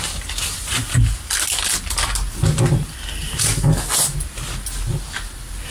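Irregular rustling, crinkling and clicking handling noises in three short clusters, about a second and a half, two and a half and three and a half seconds in.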